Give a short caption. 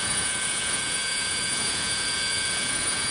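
Blackburn Buccaneer's number 2 jet engine being blown over (turned on its starter without lighting up), giving a loud, steady whine.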